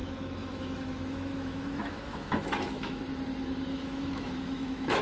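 Hyundai crawler excavator's diesel engine running steadily under load while it digs earth and loads a dump truck. A sharp knock comes about two and a half seconds in, and a louder clank comes near the end.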